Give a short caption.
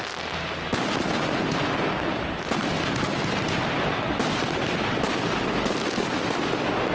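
Aerial fireworks display: an unbroken barrage of shell bursts and crackling-star pops.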